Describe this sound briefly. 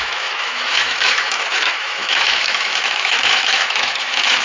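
A handful of marbles rolling and clattering through a plastic marble run: swirling around plastic funnel bowls and rattling down tubes and tracks.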